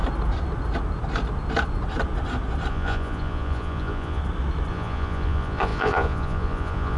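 A metal blade scraping and tapping against the inside of a small tin can of wax, with a louder short clatter about five and a half seconds in.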